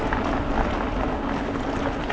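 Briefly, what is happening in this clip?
Wind buffeting the microphone and the tyres of a Jasion EB7 2.0 folding e-bike rolling over an unpaved trail, with many small crackles from the surface.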